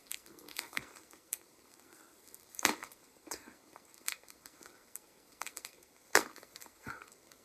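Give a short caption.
Sticky tape being picked at and peeled off a small cardboard box by hand.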